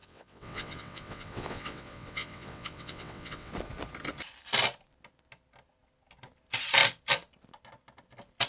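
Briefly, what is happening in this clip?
Cordless drill motor running steadily as it bores through a plywood template into a cabinet door.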